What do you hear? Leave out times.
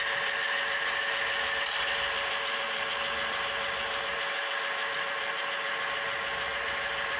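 Model train running on a layout: the steady whir of the locomotive's small electric motor and the wagons' wheels rolling on the rails.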